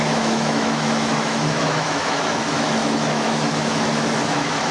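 The Scenic Railway roller coaster's drive machinery running steadily in its motor house: electric motors, drive belts and chains turning the lift cables, a constant low hum under a broad mechanical noise.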